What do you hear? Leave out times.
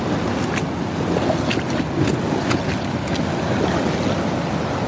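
Steady rush of flowing river floodwater.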